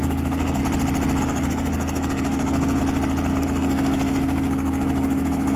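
Robinson R44 helicopter, with its six-cylinder Lycoming piston engine, running on the ground with its main rotor turning. The sound is a loud, even hum that stays at one pitch throughout.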